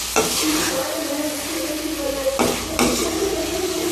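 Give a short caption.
Metal spoon stirring and scraping prawns in thick tomato-onion masala in a metal kadai, the spoon knocking against the pan again and again, while the masala sizzles in the pan.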